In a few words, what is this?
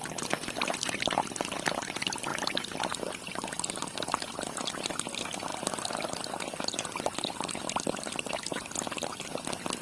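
pouring water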